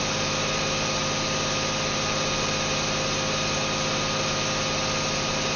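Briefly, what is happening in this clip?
John Deere 8.1L inline-six marine turbodiesel running steadily under dyno load at about 2,100 rpm, making about 215 hp. It holds one steady pitch throughout, with a steady high-pitched whine over the engine note.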